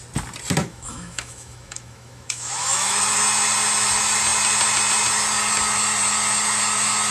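A few handling knocks, then a switch click about two seconds in as a handheld heat gun starts up: its motor whirs up briefly and settles into a steady whir with strong blowing air, drying freshly stencilled paint.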